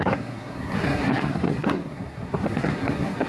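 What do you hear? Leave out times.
Fireworks going off over the sea.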